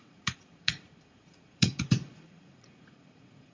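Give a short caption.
Scattered keystrokes on a computer keyboard.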